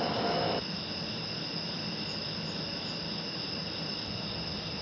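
Steady chirring of crickets and other night insects, with a faint hiss under it. Just under a second in, a louder rushing noise with a steady hum in it stops abruptly.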